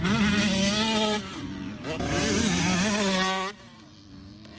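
Motocross dirt bike engine revving hard, its pitch climbing and falling through the gears, then cut off sharply about three and a half seconds in as the rider shuts the throttle for a jump, leaving only a faint engine sound.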